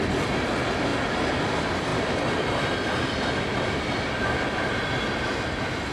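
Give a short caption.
Union Pacific coal train's hopper cars rolling past: a steady rumble of steel wheels on the rails, with a faint thin squeal from the wheels.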